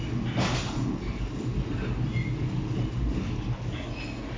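Steady low rumble inside a Channel Tunnel shuttle train's vehicle-carrying wagon, with a short hiss about half a second in and a few faint high squeaks.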